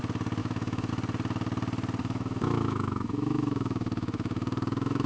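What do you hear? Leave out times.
Royal Enfield Classic 500's single-cylinder engine running while the bike is ridden.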